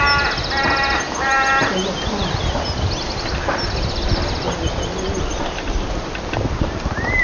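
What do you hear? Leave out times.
Livestock bleating.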